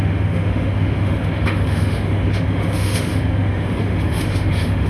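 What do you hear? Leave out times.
Steady low background hum with a few faint, short clicks.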